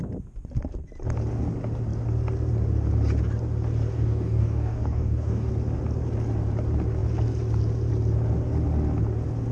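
After about a second of knocks and rustling, a jet ski's engine runs steadily with a low hum at idle, with water sloshing and splashing against the hull.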